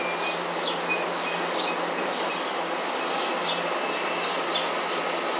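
NJ Transit bi-level commuter coaches rolling past, pulling into the station: a steady rolling rumble of wheels on rail with a low, even hum, and short high squeaks at intervals.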